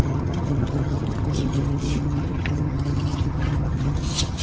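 A person scooting and shuffling down concrete grass-paver blocks, a string of short scuffs and scrapes over a steady low rumble.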